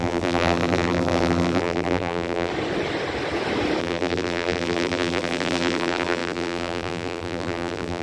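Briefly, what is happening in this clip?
Sea surf: small waves breaking and washing over the shallows, a steady rushing sound.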